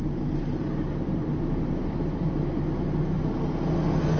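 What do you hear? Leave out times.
Cargo van engine and road noise heard from inside the cab while driving, a steady low drone.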